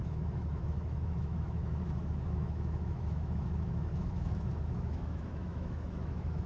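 Truck engine running while driving along the road: a steady, loud low drone with road noise.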